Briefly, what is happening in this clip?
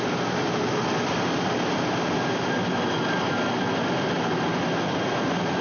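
KTM Komuter Class 92 electric multiple unit rolling into the platform and past at close range: wheels on rail and running gear, with a faint steady whine over the noise.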